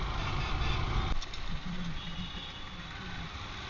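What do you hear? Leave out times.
Motorcycle riding noise picked up by a helmet camera: engine running with wind rumble on the microphone.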